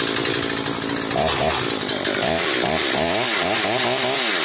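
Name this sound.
chainsaw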